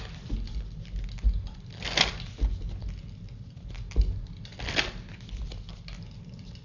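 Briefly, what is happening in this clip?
A deck of oracle cards being shuffled by hand.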